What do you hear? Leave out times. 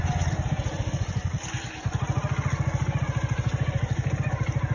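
Motorcycle engine running as the bike is ridden, its pitch rising and falling with the throttle.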